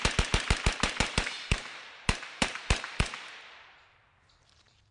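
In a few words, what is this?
carbine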